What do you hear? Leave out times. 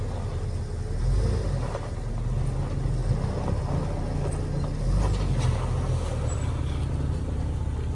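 Jeep Wrangler engine running steadily at low revs while the Jeep crawls slowly over a muddy rock ledge.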